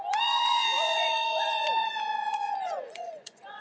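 Arena crowd cheering and yelling for the winner of a wrestling match, several voices holding long shouts over one another, with scattered claps. The cheering peaks early and fades a little near the end.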